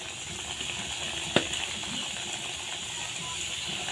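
Small raw singaras (samosas) frying in hot oil in a kadai, a steady crackling sizzle as they are added one by one. A single sharp tap about one and a half seconds in.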